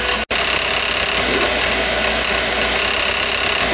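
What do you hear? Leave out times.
Anycubic 3D printer printing: its stepper motors whine in short, changing tones as the print head darts back and forth, over a steady fan whir.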